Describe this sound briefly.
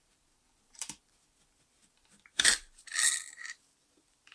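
Metal-on-metal clicks and taps as a thin steel pick pries at the rusty parts of an old spark lighter.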